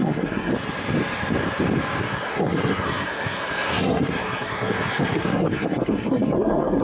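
Jet engines of a large military transport aircraft climbing out after takeoff: a steady, rough rumble with a faint high whine.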